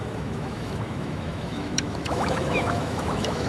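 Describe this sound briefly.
Water sloshing and splashing around an angler wading in shallow water while a hooked trout is played and brought to hand, with scattered small clicks.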